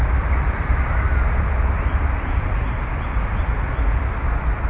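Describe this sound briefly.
Outdoor ambience: birds calling at intervals over a steady low rumble.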